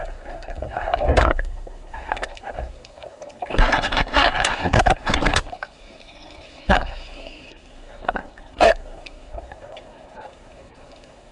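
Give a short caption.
Underwater sound picked up through a camera housing during a spearfishing dive: scattered sharp clicks and knocks, with a few short bursts of rustling and scraping from gear handling, over a faint steady hum.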